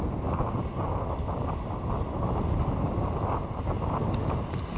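New Holland T7060 tractor's six-cylinder diesel engine running under load while pulling a plough through the soil. Wind buffeting the microphone gives it a rough, fluttering rumble.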